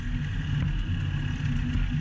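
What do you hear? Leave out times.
A motor vehicle's engine runs steadily with a low rumble.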